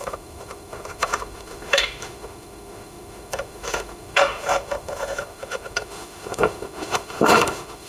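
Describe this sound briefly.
Hands refitting rubber crankcase-ventilation hoses and plastic fittings on a BMW E46 engine.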